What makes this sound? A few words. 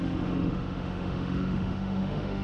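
motorcycle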